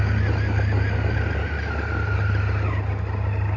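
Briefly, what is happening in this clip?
Redcat Gen 8 RC rock crawler's electric motor and gearbox whining, the pitch rising and falling with the throttle as it climbs over rocks, over a steady low rumble of traffic.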